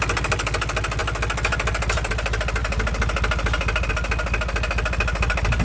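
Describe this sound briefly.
Yanmar 4T90 diesel engine running steadily with an even, fast beat, sounding like a new engine.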